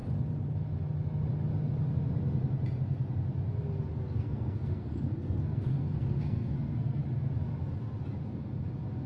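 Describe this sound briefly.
Cabin sound of a MAN NL323F (A22) Euro 6 city bus under way.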